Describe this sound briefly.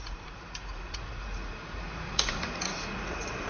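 Eating sounds: scattered small clicks and crunches from hand-eating small whole shrimp with rice, and a spoon dipping into a glass bowl of curry.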